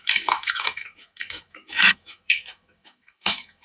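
A person chewing food close to the microphone, in irregular short bursts, with the loudest about two seconds in and again about three and a half seconds in; the food is marinated onion.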